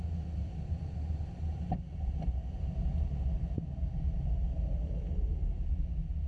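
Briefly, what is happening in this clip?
Steady low rumble of air rushing over the canopy of a two-seat glider in flight, heard from inside the cockpit, with a few faint clicks.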